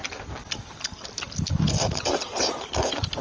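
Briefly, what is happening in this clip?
A person eating: wet chewing and lip-smacking clicks throughout.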